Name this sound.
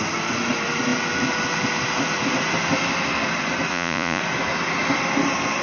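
off-road vehicle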